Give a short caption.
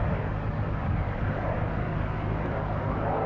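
Airbus H135 P3 helicopter with twin Pratt & Whitney PW206B3 turboshafts flying past at a distance: a steady low hum of rotor and turbines.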